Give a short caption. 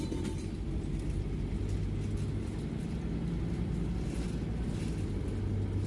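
Scania OmniLink bus heard from inside the passenger saloon while it is moving: a steady low engine and road drone whose note shifts several times as it changes speed. Light rattles and clicks from the interior run over it.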